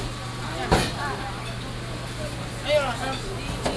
Ln., Longquan St., Da’an Dist., Taipei City - Walking through the traditional market
Walking through the traditional market, Small alley